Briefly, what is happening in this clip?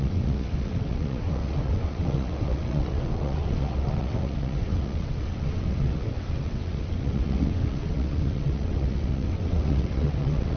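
Heavy rain falling steadily, with a deep, continuous rumble of thunder underneath.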